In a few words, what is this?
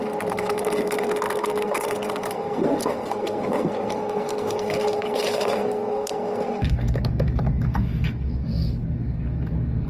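handling noise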